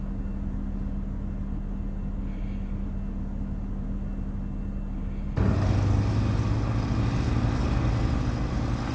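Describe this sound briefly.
Riding lawn tractor's small engine running hard, with its front-mounted snowblower churning and throwing snow.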